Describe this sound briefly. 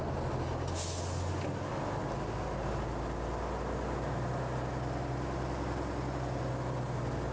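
Small diesel shunting locomotive's engine running steadily, heard from inside its cab as it moves slowly along the track.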